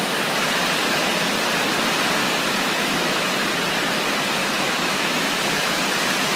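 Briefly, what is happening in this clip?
Steady, even rushing of water, holding one level throughout with no rise or fall.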